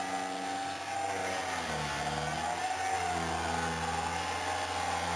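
Battery angle grinder running steadily, cutting at the sliding mechanism of a jammed Abloy solenoid door lock; its pitch dips about two seconds in as the disc bites, then recovers.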